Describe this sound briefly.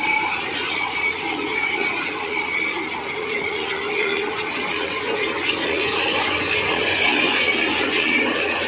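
Fieldking combine harvester running as it cuts ripe rice: its engine, reel, cutter bar and threshing mechanism make a steady mechanical clatter.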